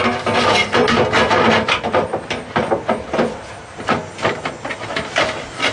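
Metal ceiling flange scraping and clicking as it is slid up a double-wall stainless flue pipe, with a faint metallic ring early on and a sharper knock near the end.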